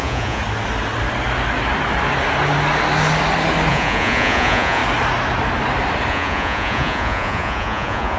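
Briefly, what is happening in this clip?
Road traffic: a steady low engine rumble and tyre noise of passing vehicles.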